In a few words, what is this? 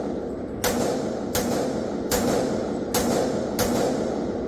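handgun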